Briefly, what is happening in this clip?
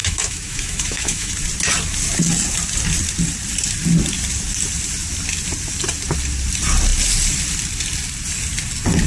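Pork chops sizzling on the grate of a gas grill's infrared burner, a steady high hiss, with scattered sharp clicks and knocks as the chops are lifted off the grate onto a plastic tray.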